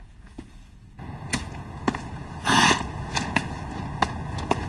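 Footsteps of people walking, first as scattered clicks on a hard floor, then against a light outdoor background noise that comes in about a second in. About two and a half seconds in there is a short whooshing noise.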